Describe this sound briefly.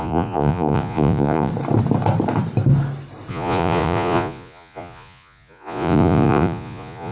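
Spatula stirring a thick glue-and-toothpaste slime mixture in a glass bowl: quick, irregular wet squishing and clicking.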